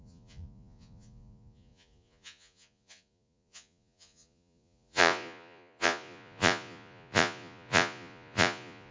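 Smith & Wesson Model 19 revolver firing six rounds of .38 Special in quick succession, the shots under a second apart, each with a short ringing tail. A few lighter sharp clicks come a couple of seconds before the first shot.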